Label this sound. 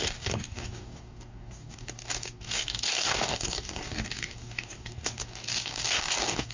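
card pack wrapper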